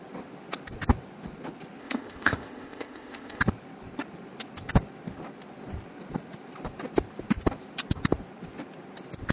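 Irregular light clicks and knocks of MDF pieces being handled and set down on a workbench, with a louder clatter near the end.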